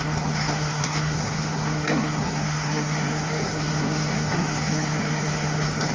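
Komatsu PC200 excavator's diesel engine running steadily, driving the hydraulics that turn the rotary screening bucket as it sifts soil, with a steady low hum and a few faint clicks. The sound fades in at the start.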